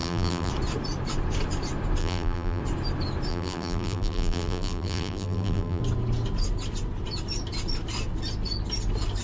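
Truck cab interior on the move at low speed: a low engine hum that shifts pitch a couple of times, with constant light clicking and rattling over it.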